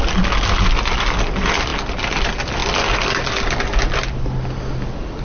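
Dense crackling rustle made of many small rapid clicks, like something being handled close by, stopping about four seconds in.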